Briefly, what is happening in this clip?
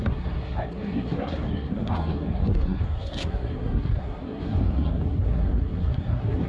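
Wind rumbling on an action camera's microphone, with a few light clicks and knocks.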